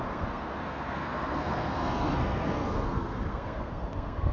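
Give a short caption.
Road traffic passing at close range, cars and vans going by with tyre noise and engine sound that swell and fade with each pass.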